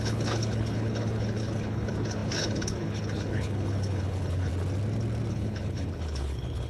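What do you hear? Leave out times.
Race car engine pulling away and accelerating through the gears, its pitch climbing and dropping at each shift.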